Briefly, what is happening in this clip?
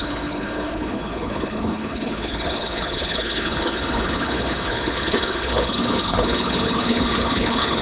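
Мастерица electric meat grinder running with its drum grater attachment, shredding carrots.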